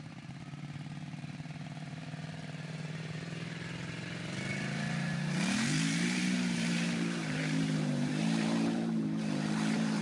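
Polaris Scrambler 850 ATV's twin-cylinder engine running at low revs, then revving up about halfway through as the quad ploughs into a water hole. From that point, water splashing and spraying sounds over the engine, which holds a higher steady pitch.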